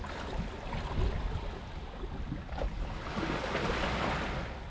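Small sea waves washing and breaking over seaweed-covered rocks, with a louder wash of surf about three to four seconds in. Wind rumbles on the microphone throughout.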